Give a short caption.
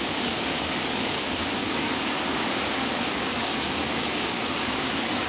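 Steady rush of a waterfall pouring over rocks into a pool, an even, unbroken noise.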